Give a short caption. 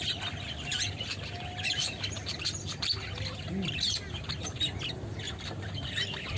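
A flock of budgerigars chattering, a dense stream of short high chirps and twitters without pause.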